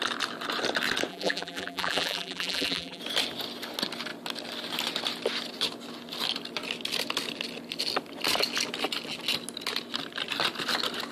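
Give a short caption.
Irregular rustling, crinkling and clicking as a cardboard toy box and its paper insert are handled close to the microphone, with a faint steady hum underneath.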